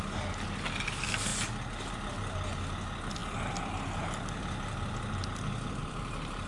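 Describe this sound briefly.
Steady low rumble of motor vehicle traffic.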